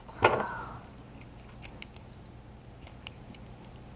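A single metallic clank with a brief ring about half a second in: a steel adjustable wrench picked up from the workbench among other tools. A few faint small clicks follow as it is handled against the hot end's heater block.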